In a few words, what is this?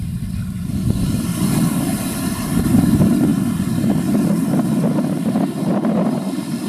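ship engine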